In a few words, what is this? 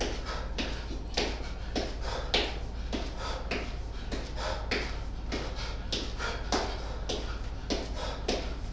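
footsteps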